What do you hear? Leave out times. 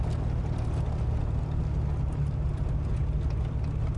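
Vehicle engine and tyre noise heard from inside the cab while driving.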